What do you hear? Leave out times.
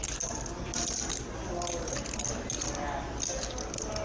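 Poker chips clicking and clacking in quick, irregular runs as players riffle and stack them at the table.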